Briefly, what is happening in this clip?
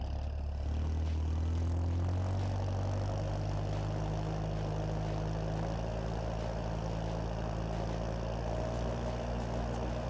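A John Deere tractor's diesel engine running steadily as the tractor drives across a field.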